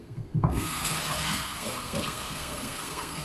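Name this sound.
water tap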